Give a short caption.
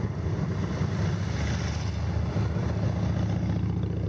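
Large touring motorcycles riding past one after another in a long column, their engines making a loud, continuous mix of engine noise.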